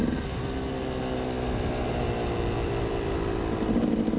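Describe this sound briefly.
KTM motorcycle engine running under way.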